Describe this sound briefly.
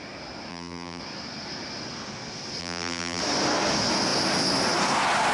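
Dassault Rafale M's twin jet engines running up to full power at an aircraft-carrier catapult before launch.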